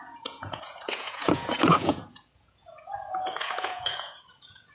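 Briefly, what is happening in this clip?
Disassembled electric fan motor parts being handled and put down.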